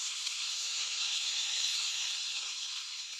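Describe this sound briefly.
Tomato, garlic and cumin masala sizzling in a pot over a wood fire.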